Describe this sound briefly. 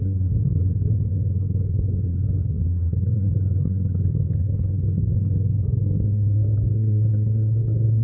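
Yamaha MT-07's 689 cc parallel-twin engine running steadily at low, even revs while riding slowly in traffic.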